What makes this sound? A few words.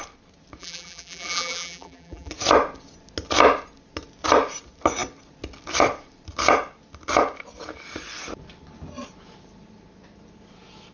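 knife chopping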